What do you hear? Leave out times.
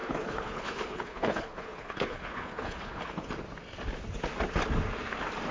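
Mountain bike rolling over a rough dirt trail: a steady rumble of tyres on dirt and rock, broken by sharp knocks and rattles from the bike as it hits rocks.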